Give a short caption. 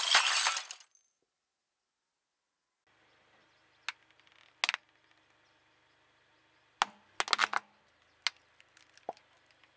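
A car tyre crushing a plastic-framed quartz wall clock.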